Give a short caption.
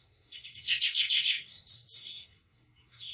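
Bar-winged prinia (ciblek) singing.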